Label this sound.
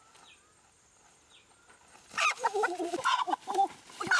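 chicken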